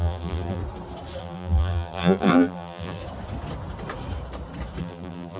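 A man coughs briefly, once, about two and a half seconds in, over faint knocks and handling noises of hands working in a tight space.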